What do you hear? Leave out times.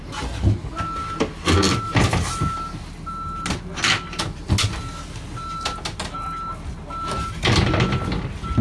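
Knocks and clatter of wooden locker lids and panels being moved and handled inside a yacht's cabin.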